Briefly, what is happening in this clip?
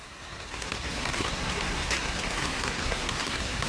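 Rain falling on forest leaves: a dense, steady patter of drops, with many sharp individual drop ticks over a hiss.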